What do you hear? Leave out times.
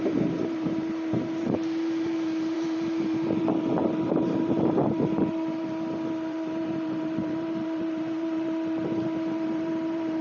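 A steady, even-pitched hum throughout. Over it.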